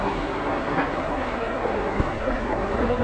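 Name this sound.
diesel train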